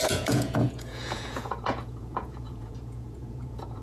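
A few sharp clicks from the soldered 1/4-inch TRS plug and its cable being handled at the amplifier's input jack. Between them there is a faint, steady low hum.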